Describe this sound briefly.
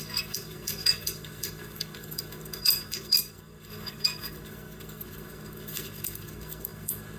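Steel starter parts and hand tools clinking and knocking against each other and the workbench while a starter's Bendix drive is taken apart. Scattered light clicks come through.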